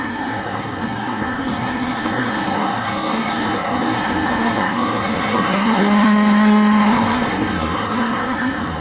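Yamaha Grizzly 550 ATV's single-cylinder engine running under way, with wind noise; the engine note swells louder about five and a half to six and a half seconds in, then eases back.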